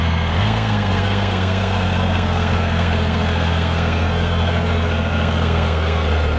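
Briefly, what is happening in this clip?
Case IH Magnum 8950 pulling tractor's diesel engine running steadily at low revs.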